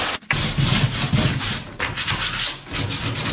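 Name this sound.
orbital sander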